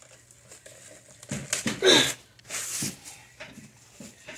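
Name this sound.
plastic bag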